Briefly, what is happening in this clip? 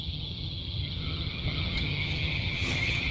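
Insects calling in a steady high trill.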